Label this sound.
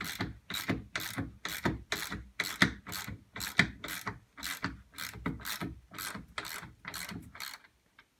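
ratchet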